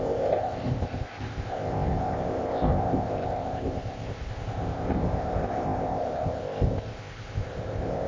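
A rushing noise that swells and fades in slow waves about every two and a half seconds, with faint scattered clicks.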